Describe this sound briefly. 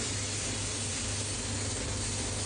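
LPH-80 air spray gun hissing steadily as it sprays clear coat over base coat on a car bumper.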